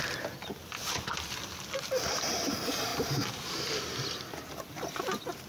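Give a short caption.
Rustling and a few sharp knocks and clicks as a hand gathers chicken eggs from a nest of straw among stones.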